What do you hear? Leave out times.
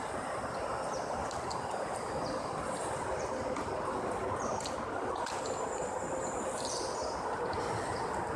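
Steady outdoor background noise with scattered short, high bird chirps and a few sharp clicks.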